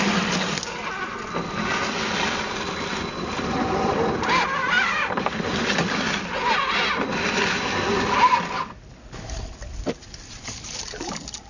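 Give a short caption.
Tamiya CC-01 RC crawler's 55-turn brushed electric motor and gears whirring as it drives through shallow muddy water, tyres splashing and churning.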